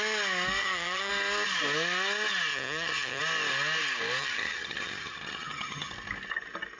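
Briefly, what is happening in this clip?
Two-stroke chainsaw cutting logs: the engine revs up again and again.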